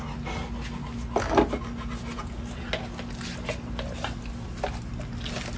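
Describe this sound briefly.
A dog panting softly and moving about, over a steady low hum.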